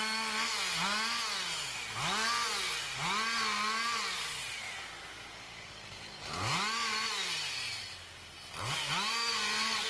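Chainsaw revved in repeated bursts, its engine speed climbing and falling about once a second. It drops back to a low idle about four and a half seconds in and again just before the end, then revs up again.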